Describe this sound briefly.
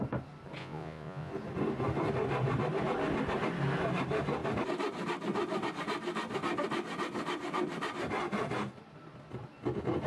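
Hand saw cutting a notch across a wooden bar, with quick back-and-forth strokes.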